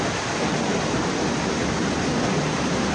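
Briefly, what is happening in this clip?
A heavy flow of water gushing out of a tunnel opening and splashing down right by the microphone: a loud, steady rush.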